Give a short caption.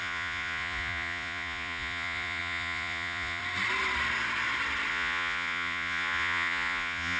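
1978 Ski-Doo Everest 440's two-stroke engine running on a cold start, its throttle blipped again and again so the revs jump and sink back.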